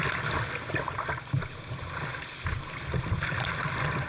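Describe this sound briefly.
Whitewater rapids rushing and splashing around a kayak, heard from a camera mounted on the kayak's deck that is hit by spray. It is a loud, uneven rushing with a deep rumble and scattered knocks and splashes as the boat runs the rapids.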